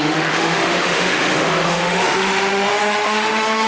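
Several mini-truck race engines running hard at once as the trucks race, their overlapping engine tones sliding up and down in pitch.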